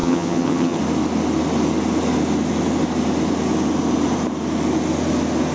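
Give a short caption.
Long-EZ's piston engine and pusher propeller droning steadily in flight, heard inside its cockpit.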